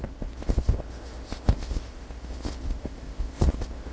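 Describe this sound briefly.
Fingers pressing and rubbing a squishy rubber brain model spread with cream, close to the microphone.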